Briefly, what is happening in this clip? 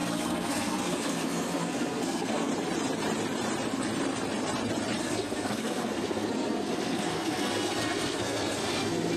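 Low-flying Mi-17-type military transport helicopter: steady, loud rotor and turbine noise as it banks overhead.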